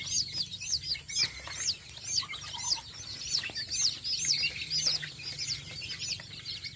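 A brood of young chicks peeping continually, several short high-pitched calls a second from different birds, over a low steady hum.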